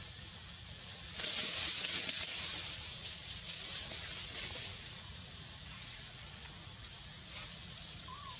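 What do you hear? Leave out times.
Outdoor ambience of a steady high hiss over a low rumble.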